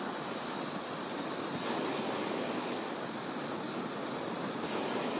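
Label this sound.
balloon burner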